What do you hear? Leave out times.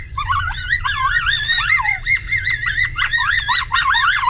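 Coyotes yipping and howling: a fast, warbling chorus of yips.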